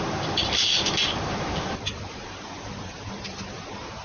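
A few light clicks and rattles, loudest about a second in, as the plastic part cooling fan is handled and fitted back onto a Prusa MK3S extruder. Near silence for the second half.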